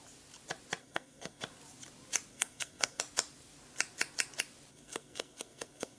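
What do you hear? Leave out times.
Ink blending tool's foam pad dabbed against the edges of a paper cutout to ink them.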